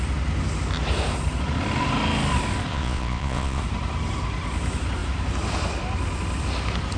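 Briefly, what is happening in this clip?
Adventure motorcycle engine running as the bike rolls slowly at low revs: a steady low rumble.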